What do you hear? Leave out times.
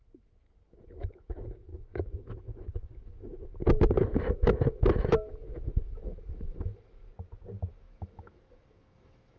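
Water splashing and bubbling close to the microphone.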